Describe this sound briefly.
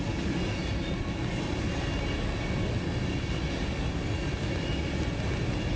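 Freight train of tank cars rolling steadily past: continuous rumble and clatter of steel wheels on the rails, with faint high steady tones above it.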